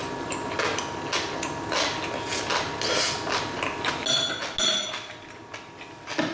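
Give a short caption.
Chopsticks and a metal spoon clicking against metal trays and dishes in sharp, irregular taps, with chewing between the taps.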